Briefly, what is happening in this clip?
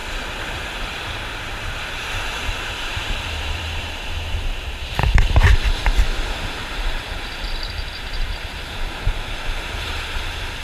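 Sea surf washing steadily against the shore rocks.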